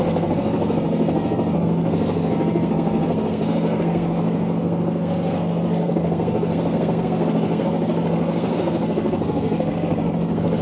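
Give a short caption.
Steady, even engine drone of the aircraft flying the aerial shots, heard from inside, with a strong low hum and no change in pitch.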